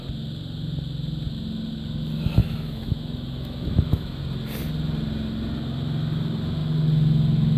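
A low steady hum that grows louder near the end, with a few light clicks and knocks around the middle from cables and a connector being handled.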